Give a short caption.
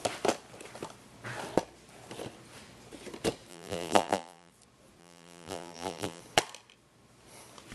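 Plastic DVD case being handled and turned over in the hands: a series of sharp clicks and knocks with rubbing and rustling between them.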